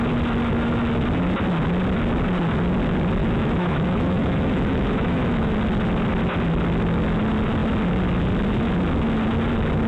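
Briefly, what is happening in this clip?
JJRC H8C quadcopter's four small electric motors and propellers whining, heard through its onboard camera's microphone over a steady rush of propeller wash.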